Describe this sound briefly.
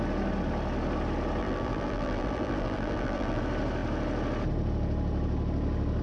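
Kubota compact tractor's diesel engine running steadily, its note shifting abruptly a few times. A few sharp clicks or knocks in the latter part.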